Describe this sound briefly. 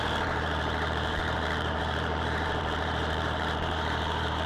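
Oliver 1955 tractor's engine running steadily at an even speed as the tractor travels down the road.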